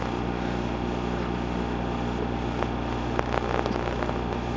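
Steady low electrical hum with a ladder of overtones, under a constant hiss, with a few faint clicks.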